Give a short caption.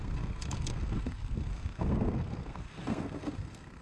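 Gusty wind blowing across the microphone, a low rumble that swells and fades.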